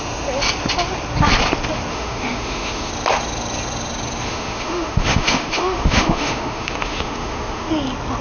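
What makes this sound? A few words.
insects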